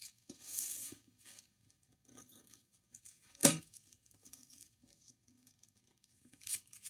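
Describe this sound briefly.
Heat-resistant tape being picked at and peeled off sublimation paper wrapped around a ceramic tile. Intermittent tearing and crinkling of tape and paper, broken by sharp clicks.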